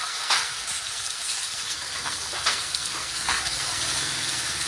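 An engine idling, a low steady hum that comes in about two seconds in, over a steady hiss, with a few sharp clicks.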